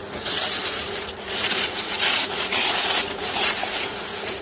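Tissue paper rustling and crinkling in irregular bursts as hands rummage through a gift bag and draw out packaged items.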